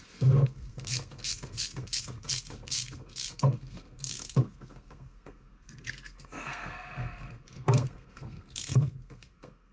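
Small clicks and clinks of brass plumbing fittings being handled and screwed together by hand: a quick run of light clicks, a short scraping rustle midway, then a few louder single knocks.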